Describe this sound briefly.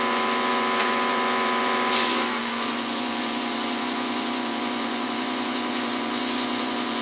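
Airbrush gun of a portable oxygen infusion system running, with a steady motor hum under an airy spray hiss as it mists oxygen activator onto the skin.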